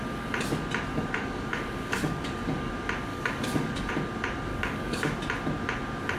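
A regular run of short clicks, about three a second, from a CardioSave Hybrid intra-aortic balloon pump console as a touchscreen key is held down to step the deflation timing later. A faint steady high tone runs underneath.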